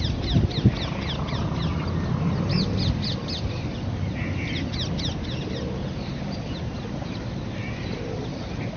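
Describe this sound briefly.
Wind rumbling on the microphone.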